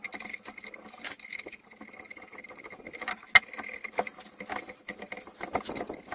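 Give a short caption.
Small hand blade scraping flaking old paint and gilding off a carved wooden column: a dense run of faint scratches and ticks.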